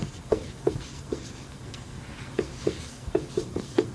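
Dry-erase marker squeaking faintly on a whiteboard in quick short strokes as a word is written, with a pause of about a second midway.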